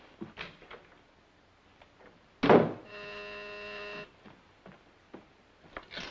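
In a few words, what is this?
door buzzer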